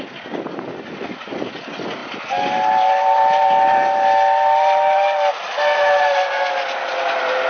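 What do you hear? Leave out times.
LNER A4 Pacific 60009 Union of South Africa sounding its chime whistle, a chord of three notes, in two blasts.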